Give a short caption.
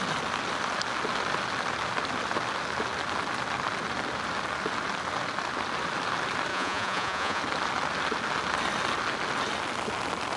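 Rain falling on a river's surface: a steady, even patter of drops hitting the water.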